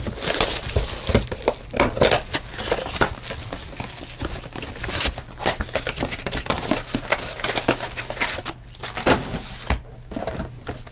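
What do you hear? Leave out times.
Clear plastic shrink wrap being torn and crumpled off a box of trading cards.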